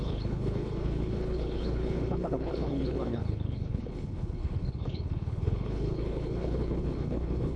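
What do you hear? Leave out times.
Motorcycle engine running steadily while riding along a dirt track, at an even, loud level throughout, with faint voices now and then.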